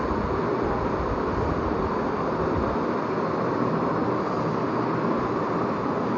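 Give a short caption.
Steady rushing background noise with no speech, an even hiss that holds the same level throughout.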